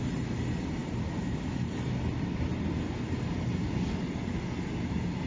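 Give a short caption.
Freight train of BTPN petroleum tank wagons rolling past close by: a steady rumble and clatter of wheels on rail. Bursts of high-pitched wheel squeal come and go over the first two-thirds.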